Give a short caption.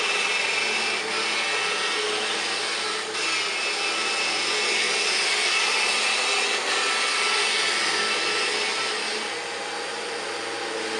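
Kirby G5 upright vacuum cleaner running steadily on carpet, a constant motor whine over rushing air. It is pushed back and forth, and its level rises and dips a little with the strokes.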